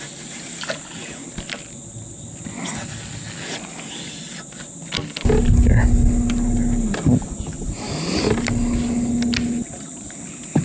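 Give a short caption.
Steady high-pitched drone of insects on the riverbank, broken by about a dozen sharp clicks from the baitcasting reels being handled and cast.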